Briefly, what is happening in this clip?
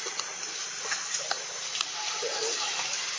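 Steady background hiss with a constant high-pitched insect drone, and a few faint clicks.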